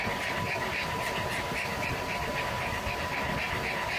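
Pug panting softly and quickly, about four short breaths a second.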